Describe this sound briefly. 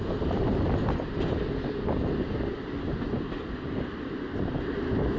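Single-car diesel railcar (a 'bubblecar' DMU) running on the line: a steady low noise broken by irregular sharp clicks.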